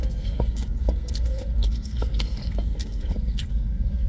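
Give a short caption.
A person chewing and a wooden fork scraping and tapping in a paper food box: scattered small clicks and rustles over a steady low rumble.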